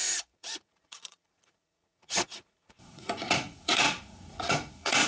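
A cordless drill runs in a short steady burst that stops just after the start. After a pause, a string of sharp clicks and knocks follows, the loudest about four and five seconds in.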